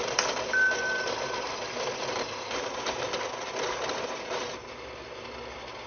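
Portable bandsaw, set up vertically, cutting a notch in a metal trim-tab drop fin: a steady rasping cut with a brief squeal about half a second in. The cutting noise drops away about four and a half seconds in as the piece comes off the blade.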